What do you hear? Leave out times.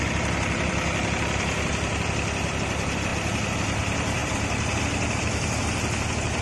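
Tractor-driven grain thresher running steadily: the diesel tractor engine drives the threshing drum and fan while straw is fed through and blown out.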